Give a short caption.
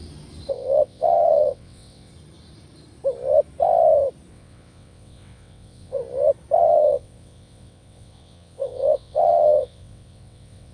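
Spotted dove cooing.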